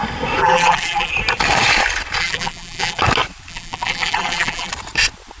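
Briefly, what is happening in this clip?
Rustling and scraping handling noise on the camera's microphone as it rubs against harness gear, with irregular knocks.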